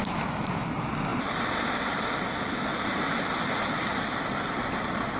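A click of a canister gas torch's push-button igniter, then from about a second and a half in the steady hiss of the torch burning as it is held to a pile of dry brush to light it.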